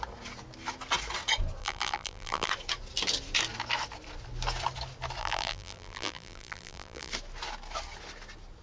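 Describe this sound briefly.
Clicks, scrapes and rustling of hands and a screwdriver working a motorcycle license plate holder's plastic housing and its wiring, prying cable clips loose and pulling cables through.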